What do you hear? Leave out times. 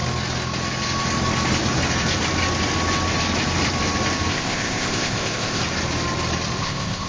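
Tractor's diesel engine running steadily under load, driving a wheat thresher. A steady high whine from the thresher sits over the engine's drone.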